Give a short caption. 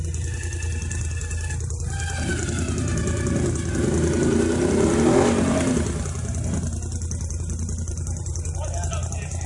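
Can-Am Outlander 800's V-twin engine revving in repeated bursts under heavy load while the quad is stuck in thick mud, over a steady low hum.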